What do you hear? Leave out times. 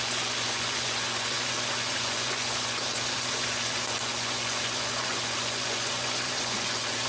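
Bacon frying in butter in a skillet: a steady sizzling hiss with many small crackling pops, over a steady low hum.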